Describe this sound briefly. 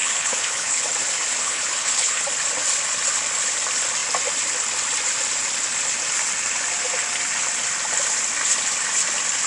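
Water running into a garden koi pond: a steady trickle and splash that never lets up.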